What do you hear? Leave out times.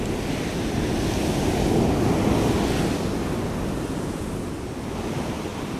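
Ocean surf breaking and washing up the sand, with wind buffeting the microphone.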